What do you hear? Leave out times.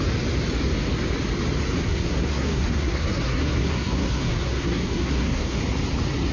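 Water spilling over a stepped concrete dam and rushing over rocks, a steady, loud roar of falling water with no break.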